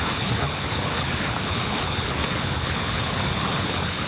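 Steady loud rushing noise with a low rumble, and a steady high-pitched hum above it.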